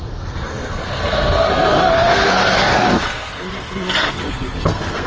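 Large brushless electric RC truck accelerating, its motor whine and tyre noise rising for about three seconds, then cutting off suddenly. A single sharp knock follows about four and a half seconds in, and another rising whine starts near the end.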